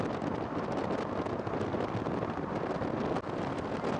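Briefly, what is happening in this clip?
Steady wind and road noise of a moving vehicle, a constant rush with no pitch or rhythm.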